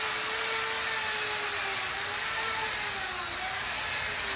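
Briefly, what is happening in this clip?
Electric die grinder with a burr bit carving and smoothing the inside curves of an ice sculpture.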